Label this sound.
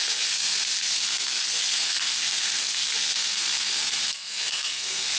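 frying food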